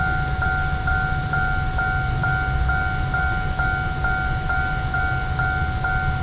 Narrow alley, Cicada cry, Traffic sound, The train runs through, Railroad Crossing
Taoyuan City, Taiwan, 28 July 2017